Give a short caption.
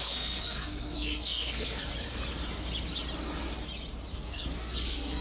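Several birds chirping and singing in quick rising and falling whistled calls over a steady low background rumble.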